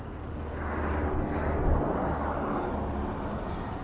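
A motor vehicle passing close by: its noise swells about a second in and fades toward the end, over a low steady rumble.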